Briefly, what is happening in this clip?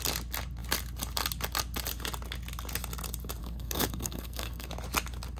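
Foil wrapper of a Pokémon TCG Evolving Skies booster pack crinkling and tearing as it is opened by hand, a dense, irregular run of small crackles.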